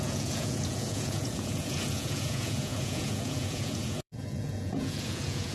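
Tomato, onion and pepper sauce frying in a clay tajine with a steady sizzle while it is stirred with a silicone spatula, the sauce frying down so the tomatoes' water cooks off. The sound cuts out for an instant nearly four seconds in, then the sizzle carries on.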